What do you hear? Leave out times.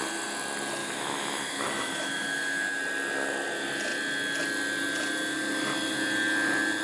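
Electric motor and tandem rotors of a large scale model Piasecki H-21 RC helicopter in flight: a steady high-pitched whine over rotor blade noise.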